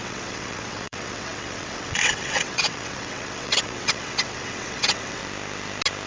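Adult blue tit's claws scratching and tapping on the wooden nest box as it comes in to feed the chicks: a short scrape about one and a half seconds in, then about eight sharp clicks spaced over the next four seconds, over a faint steady hum.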